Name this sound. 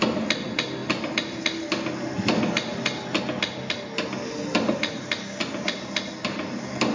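percussion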